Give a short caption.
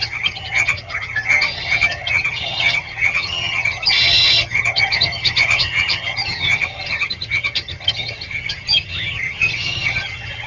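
A chorus of frogs calling: a steady, rhythmically pulsing high trill throughout.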